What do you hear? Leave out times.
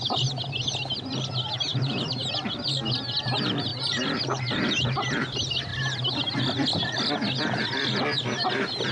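A crowd of young chicks peeping nonstop, a dense chorus of short high-pitched cheeps, with scattered clicks and a faint steady low hum underneath.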